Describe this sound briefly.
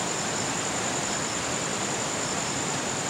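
Steady outdoor ambience: an even hiss with a constant high-pitched whine above it.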